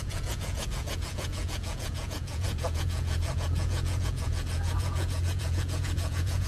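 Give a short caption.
Hand pruning saw cutting through a green apple water sprout in quick, even back-and-forth strokes, over a steady low hum.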